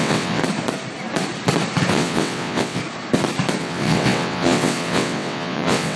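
Aerial fireworks display: a rapid, irregular series of sharp bangs from bursting shells, two to three a second, over continuous crackling.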